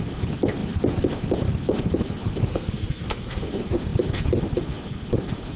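A pen knocking against a writing surface at an uneven pace, about two knocks a second, as handwriting is written stroke by stroke.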